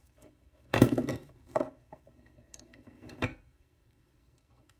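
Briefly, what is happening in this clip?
Steel disc cutter block and punches clanking and scraping on the base of an arbor press as they are worked and shifted: a string of sharp metal knocks and clinks.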